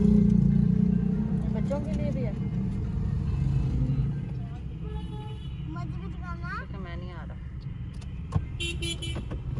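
Car engine and road rumble heard from inside the cabin while driving slowly through a busy street, with a short vehicle horn honk a little before the end.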